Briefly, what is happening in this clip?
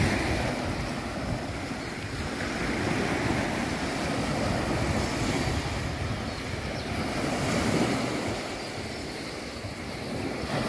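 Small waves washing onto a sandy shore, the surf rising and falling in slow swells.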